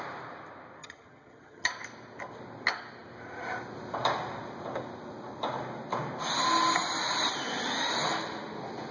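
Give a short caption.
Clausing 15 drill press running, its twist drill cutting through a metal strut channel guided by a drill-jig bushing.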